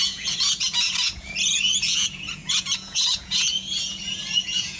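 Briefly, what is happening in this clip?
A flock of rainbow lorikeets and lories screeching and chattering at their feeding bowls: a dense, unbroken run of shrill squawks and chirps.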